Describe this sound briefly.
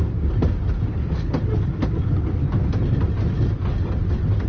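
Taipingshan Bong-Bong narrow-gauge mountain train running, heard from aboard: a steady low rumble with frequent irregular clicks and knocks from the wheels on the track.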